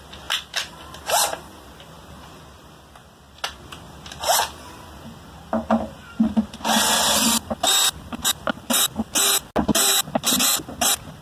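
Cordless drill-driver undoing the screws on the handle of a combo amp cabinet: a few handling clicks, then one longer run of the motor followed by a quick string of short bursts.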